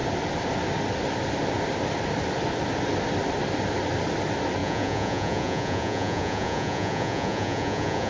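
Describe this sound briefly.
Heavy rain pouring steadily during a thunderstorm, an even rushing hiss.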